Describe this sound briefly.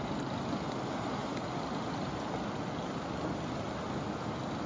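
Wooden fishing boats' engines running steadily under the rush of breaking surf.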